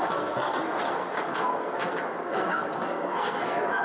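Scattered light knocks and clicks of movement around a dining table laid with plates and plastic cups, over a steady background hiss.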